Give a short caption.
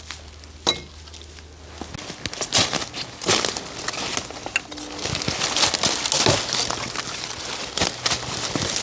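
Wood being chopped or split by hand with a small tool.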